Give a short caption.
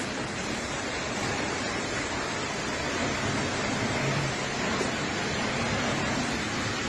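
Tornado wind blowing hard across a phone's microphone.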